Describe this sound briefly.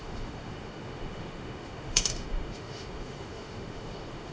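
A few small clicks and light taps as hands handle a finished fishing rig's brass swivel and lead sinker on a table.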